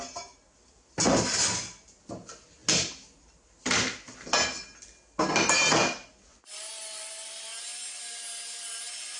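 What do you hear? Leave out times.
Abrasive chop saw cutting through perforated square steel tubing.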